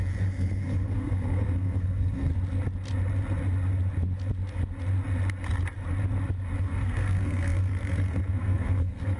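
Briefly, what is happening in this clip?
Wind buffeting a racing cyclist's action camera microphone at about 26–28 mph: a loud, steady low rumble.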